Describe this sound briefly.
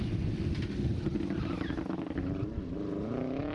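Subaru Impreza WRX STI rally car's turbocharged flat-four engine driving hard through a corner.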